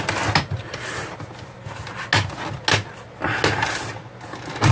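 A handful of sharp clicks and knocks at irregular spacing, the loudest about two seconds in, as a small LED circuit board is worked loose from an LCD monitor's sheet-metal chassis.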